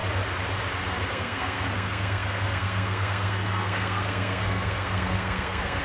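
Steady low electric hum under an even background hiss: room tone with no distinct events.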